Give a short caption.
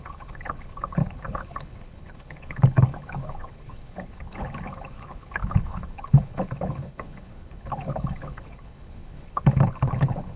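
Kayak paddle strokes in calm water.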